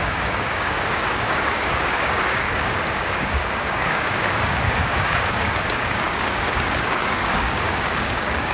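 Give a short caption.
Steady rain pattering on a yurt's fabric roof, heard from inside, with a deep rumble underneath and a few sharper drop ticks.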